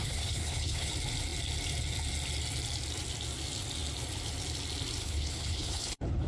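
Restroom sink faucet running a steady stream into the basin, an even hiss, left running to warm the water up. It cuts off suddenly about six seconds in.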